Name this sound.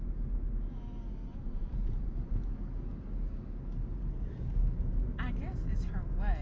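baby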